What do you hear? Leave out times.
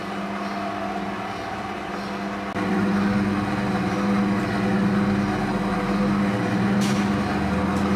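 Mazelar PM-100P stainless 100-litre mixer running steadily with a motor hum as its curved agitator arm stirs fine powder.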